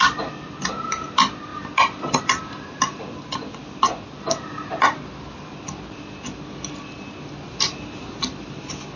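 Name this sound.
slime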